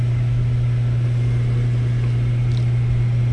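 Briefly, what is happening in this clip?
Steady low motor hum holding one even pitch, over a rumbling haze.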